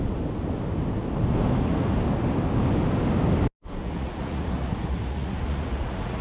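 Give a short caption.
Ocean surf breaking and washing in over the shallows in swells that rise and ease, with wind on the microphone.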